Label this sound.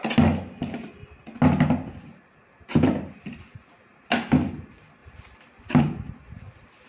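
potatoes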